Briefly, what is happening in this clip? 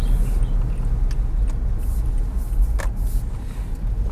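Honda S660 roadster driving slowly, a steady low rumble of engine and road noise heard from inside the cabin.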